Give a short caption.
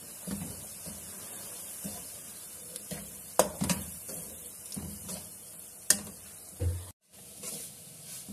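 Flat metal spatula scraping and clicking against an aluminium pan as semolina is stirred and dry-roasted, in irregular strokes over a faint hiss.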